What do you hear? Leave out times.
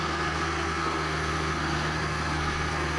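Case IH Magnum 310's six-cylinder diesel engine running steadily, heard close to its exhaust stack as the tractor drives along, with a thin high whine that wavers slightly in pitch.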